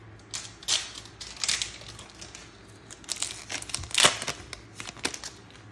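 Foil wrapper of a Pokémon trading-card booster pack being torn open and crinkled by hand, in short irregular crackles.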